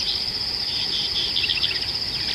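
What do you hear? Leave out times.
Steady high-pitched insect drone, like crickets, with bird calls over it.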